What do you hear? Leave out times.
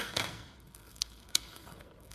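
Floam slime, full of tiny foam beads, being squeezed out of its plastic tub and pressed by hand, crackling and crunching in irregular bursts.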